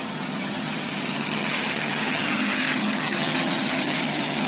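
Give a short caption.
Racing kart engines running steadily on the track, a dense mechanical drone.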